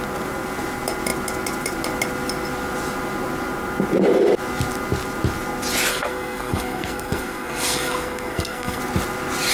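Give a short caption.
White silicone spatula mixing butter, sugar and tempura flour in a glass bowl.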